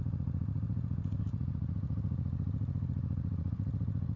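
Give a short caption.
Yamaha R7's parallel-twin engine idling steadily, with no revving.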